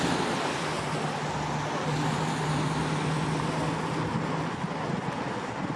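A ship's engine droning steadily under wind noise on the microphone and the wash of water.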